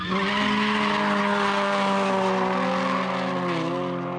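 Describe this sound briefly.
A drifting car sliding through a corner, its engine revving hard and rising and falling with the throttle while the tyres squeal.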